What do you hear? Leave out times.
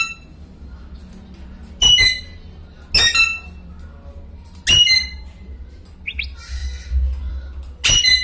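Alexandrine parakeet calling.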